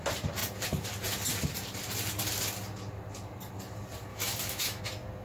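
Things being handled: scattered light knocks and clicks with some rustling, and one sharper click about four and a half seconds in, over a steady low hum from running rack equipment.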